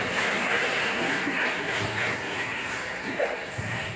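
Many voices talking over one another in a large, echoing hall, with a few dull thumps, two seconds in and near the end.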